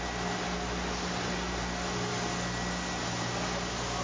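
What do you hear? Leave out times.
Spinner-hanger shot blast machine running: a steady, loud mechanical rush over a low hum.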